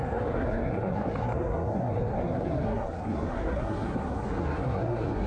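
Skateboard wheels rolling fast downhill on rough, cracked asphalt: a loud, steady rumble mixed with wind buffeting the microphone.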